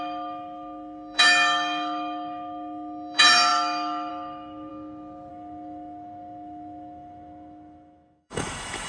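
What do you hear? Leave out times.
Radio interference.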